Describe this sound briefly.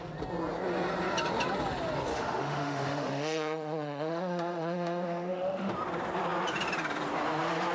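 Subaru Impreza WRC rally cars' turbocharged flat-four engines revving hard, pitch climbing and dropping through gear changes as the cars race past, with abrupt changes from one pass to the next.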